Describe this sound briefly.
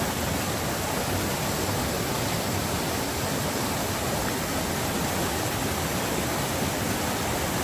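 Rain-swollen creek rushing through rapids: a steady, loud rush of fast water.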